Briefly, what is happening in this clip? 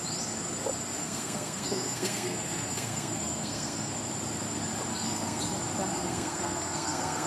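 Steady high-pitched insect drone from the surrounding forest.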